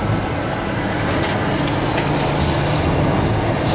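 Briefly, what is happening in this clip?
Madill 120 grapple yarder's diesel engine running steadily, heard from inside its cab. Sharp air hisses cut in over it.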